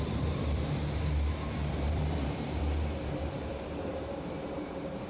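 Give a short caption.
Berlin U-Bahn electric train pulling out of the station and running away along the platform.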